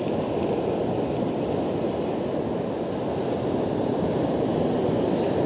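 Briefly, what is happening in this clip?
Ocean surf breaking and washing up a sand beach.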